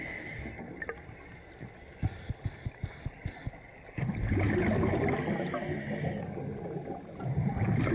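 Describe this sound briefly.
Scuba regulator breathing underwater.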